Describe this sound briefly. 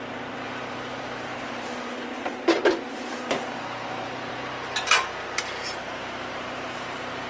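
Kitchen clatter of utensils and pans at a griddle.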